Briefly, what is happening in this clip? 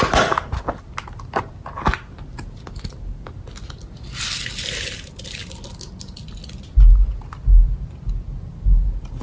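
Plastic toy makeup cases being handled: several sharp plastic clicks and taps, with stretches of crinkling and rustling.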